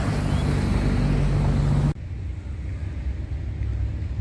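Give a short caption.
Street ambience: steady road traffic with birds chirping in short, quick trills now and then.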